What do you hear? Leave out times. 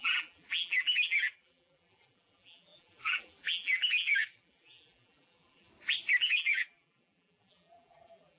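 Red-whiskered bulbul singing.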